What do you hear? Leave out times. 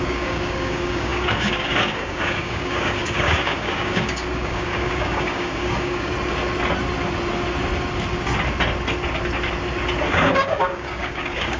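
Cat 314E LCR excavator working, its diesel engine and hydraulics holding a steady drone with a whine. Scattered clanks and rattles come as the bucket digs and scrapes through rock and soil.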